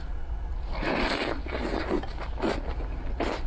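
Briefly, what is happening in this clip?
Close-miked eating sounds of a person chewing sauced fried egg and rice: a run of short wet mouth clicks and smacks.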